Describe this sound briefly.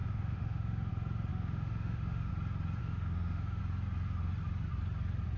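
Triumph Rocket III Roadster's 2.3-litre inline-three engine idling steadily, with no revs.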